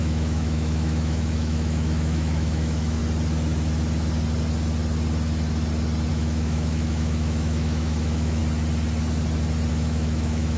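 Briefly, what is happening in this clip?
Propeller aircraft's engine and propeller running steadily, heard from inside the cabin: a loud, even low hum with a constant rush of air over it.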